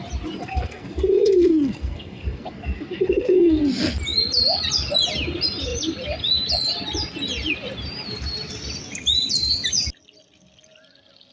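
Domestic pigeons cooing twice in low rising-and-falling calls, then a busy chorus of small songbirds chirping from about three and a half seconds in. The sound drops away abruptly near the end.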